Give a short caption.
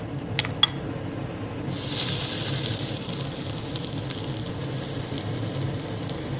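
Hot oil poured over minced garlic and chili flakes in a ceramic bowl, sizzling in several bursts.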